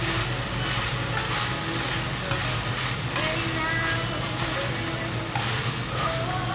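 Chicken pieces frying in a pan, sizzling faintly while they are stirred.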